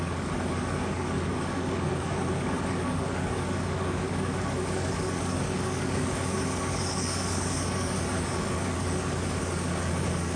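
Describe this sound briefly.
Truck engine and road noise heard from inside the cab while driving: a loud, steady low drone with rumble.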